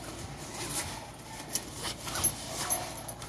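Rustling of a backpack and its straps as it is pulled on over the shoulders, with light knocks and a few faint squeaks.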